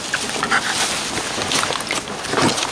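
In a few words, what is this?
dog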